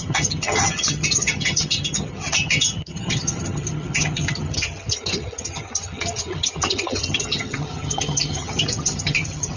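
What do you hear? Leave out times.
Bhatura deep-frying in hot oil in a kadhai.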